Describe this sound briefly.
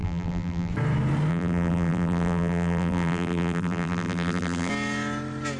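Ford Mustang GT's three-valve 4.6-litre V8, heard from inside the cabin, accelerating hard through the gears. The engine note climbs, drops at each upshift and climbs again, about seven shifts in all.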